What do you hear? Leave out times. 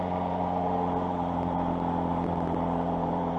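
Aerobatic biplane's piston engine and propeller heard from inside the cockpit: a steady drone with rushing air.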